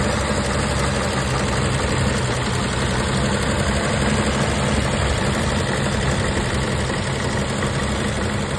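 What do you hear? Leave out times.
1950 Chevrolet 3100 pickup's inline-six engine idling steadily, heard up close under the open hood.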